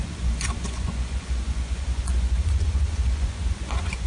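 A handful of faint, sharp clicks of small phone parts being handled and pressed into place during reassembly of an iPhone 6s Plus display, over a low steady hum.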